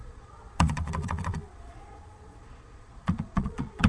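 Computer keyboard keys being typed in two quick runs of clicks, one about a second in and one about three seconds in, as a misspelled word is deleted and retyped.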